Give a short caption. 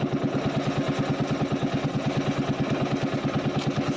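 Small outrigger fishing boat's (bangka's) engine running steadily at an even speed with the boat under way, a loud constant drone that neither rises nor falls.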